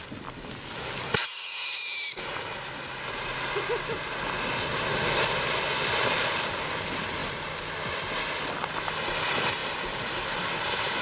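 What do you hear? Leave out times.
Fountain battery of pyrotechnic fountains burning, a continuous hissing spray of sparks.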